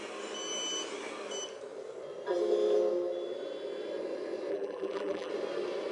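RC dump truck's sound module playing reversing beeps: two high beeps about half a second long and a third cut short. About two seconds in, a simulated truck engine sound swells in and then runs steadily.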